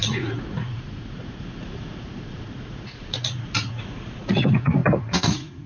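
Computer keyboard keystrokes in short scattered bursts: a couple of taps about a third of half a second in, two more near the middle, and a quick run of several keystrokes near the end.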